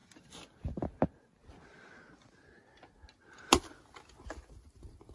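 A snow shovel scooping and shifting deep fresh snow: soft crunches and thumps, with two firmer knocks a little over half a second in and one sharp knock about three and a half seconds in.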